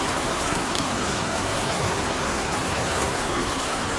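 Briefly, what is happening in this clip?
Heavy rain falling steadily: a dense, even hiss with scattered sharp drop ticks.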